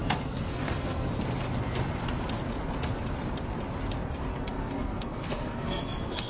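Steady road and engine noise inside a moving car's cabin, with scattered light ticks and a brief high chirp about five and a half seconds in.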